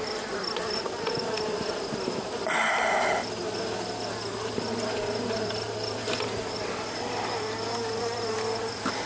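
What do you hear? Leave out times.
Honeybees buzzing around an open hive, swelling louder a few times. A few light wooden knocks come as frames are set back into the box.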